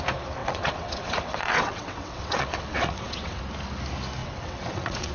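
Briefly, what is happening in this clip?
Clutch hydraulic line and master-cylinder parts being handled and fitted: scattered light clicks and taps.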